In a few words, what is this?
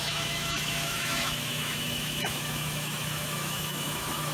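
circular saw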